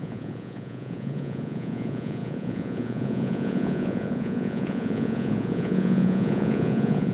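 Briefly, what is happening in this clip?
Engine and drivetrain of an off-road 4x4 heard from inside the cab as it crawls along a dirt forest track.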